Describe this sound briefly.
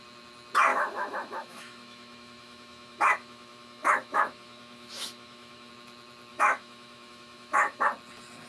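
A steady electrical hum throughout.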